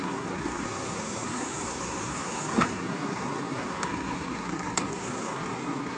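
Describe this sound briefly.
Backhoe loader's diesel engine running steadily while the backhoe arm digs a shallow trench, with a few short sharp clanks from the bucket and arm scattered through.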